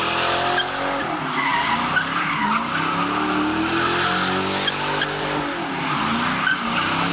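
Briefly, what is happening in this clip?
Car spinning donuts.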